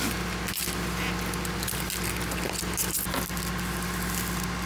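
Snap-on lid of a plastic five-gallon bucket being pried off and its contents handled: a few sharp plastic clicks and crackles, the loudest about two and a half seconds in, over a steady low hum.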